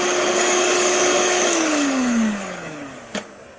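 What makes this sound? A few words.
hand mixer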